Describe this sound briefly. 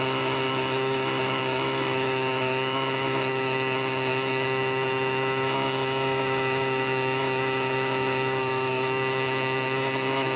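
Pneumatic air scribe buzzing steadily as its vibrating stylus chips away rock matrix around a fossil crab in a concretion.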